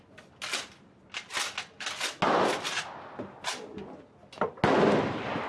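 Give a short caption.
Gunfire at a shooting range: a Maverick 88 pump-action shotgun fired several times.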